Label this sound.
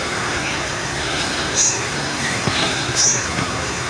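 bird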